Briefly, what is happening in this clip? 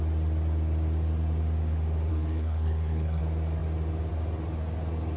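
Cessna 172's piston engine and propeller at full takeoff power, heard inside the cockpit as a loud, steady low drone.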